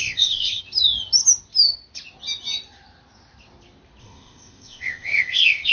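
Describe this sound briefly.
A caged songbird, the chiviro verde, singing.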